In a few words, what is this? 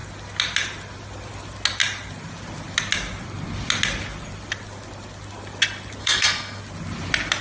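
remote control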